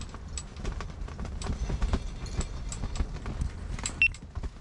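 Strong gusty wind buffeting an ice-fishing shanty: a constant low rumble with many irregular sharp taps and snaps. A short high chirp sounds about four seconds in.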